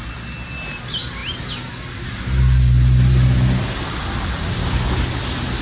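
A vehicle engine runs with a low, steady hum. It swells louder for about a second some two seconds in, then settles back. A bird chirps briefly twice.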